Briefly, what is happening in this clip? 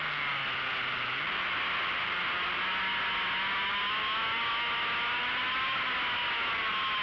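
Onboard sound of a racing pocket bike's small two-stroke engine.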